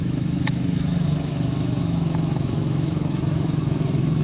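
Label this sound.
vehicle engine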